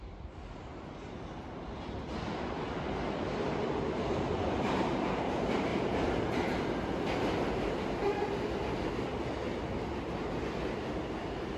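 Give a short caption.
New York City subway train running through an underground station.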